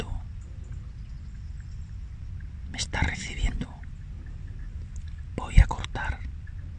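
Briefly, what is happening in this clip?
A person whispering quietly in four short bursts.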